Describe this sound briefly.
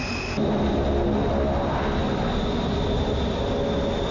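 Aircraft engines running, heard from inside the cabin: a steady low drone.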